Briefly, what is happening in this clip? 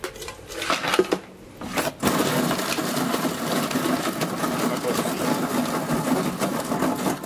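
Ice cubes clinking and clattering as they are tipped from a stainless-steel bucket into an electric ice crusher.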